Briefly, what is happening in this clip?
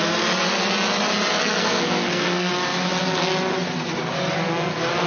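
A pack of four-cylinder compact race cars running hard together on a dirt oval. Several engine notes overlap and rise and fall as the cars go through the turns.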